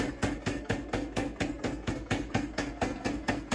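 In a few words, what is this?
power hammer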